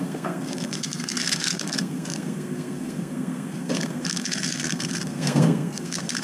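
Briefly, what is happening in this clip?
A plastic 3x3 speedcube, a MoYu Weilong WR M, being turned blindfolded, making quick clicking, rattling layer turns in short bursts separated by pauses.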